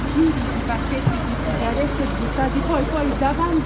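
Several people talking in the background in Italian, with a steady low hum underneath.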